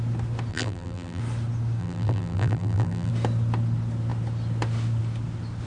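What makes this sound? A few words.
screwdriver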